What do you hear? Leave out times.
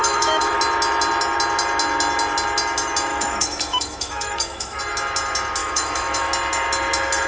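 Amtrak GE P42DC locomotive's horn sounding a series of long blasts with short breaks for a grade crossing as the train approaches.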